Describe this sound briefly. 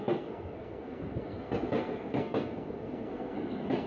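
R46 subway cars rolling past along the platform.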